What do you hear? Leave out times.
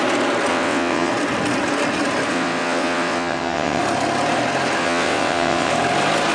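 Small engine driving a cassava grating machine, running steadily at speed just after being started.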